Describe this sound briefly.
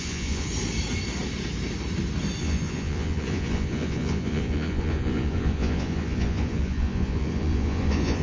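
A long freight train's cars rolling past: a steady rumble of steel wheels on rail with clicking from the rail joints.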